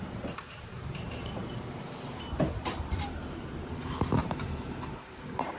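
Handling noise: a few scattered light knocks and clicks, the strongest about four seconds in, over a low steady hum.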